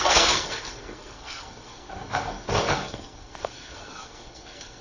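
Baby's bare feet and body scuffing and rubbing against vinyl-covered foam play mats: a louder scrape just after the start, then a few short, fainter scuffs.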